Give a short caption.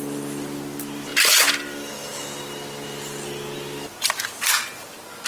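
Battery-powered electric blowback airsoft Desert Eagle pistol firing, its motor cycling the slide back with each shot.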